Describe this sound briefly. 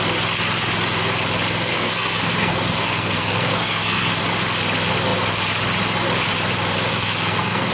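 Small single-cylinder Harbor Freight gasoline engine running steadily, driving a cement mixer's turning drum.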